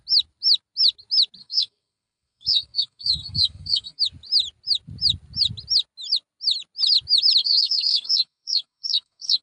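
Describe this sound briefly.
Junglefowl chicks peeping without pause.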